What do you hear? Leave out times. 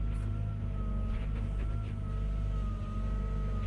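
Volvo EWR150E wheeled excavator's diesel engine running under load, with a steady whine that wavers slightly in pitch as it works.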